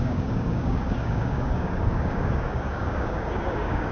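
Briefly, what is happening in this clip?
Steady rumble of city road traffic, an even low wash of noise with no distinct events.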